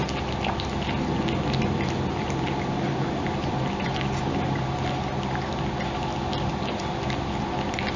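Cat chewing and licking soft scrambled egg from a metal plate: faint wet mouth sounds with many small clicks, a few sharper ticks near the end.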